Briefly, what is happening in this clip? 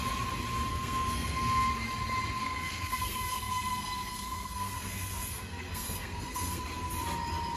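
An Aurizon diesel freight locomotive and a long rake of coal hopper wagons roll past.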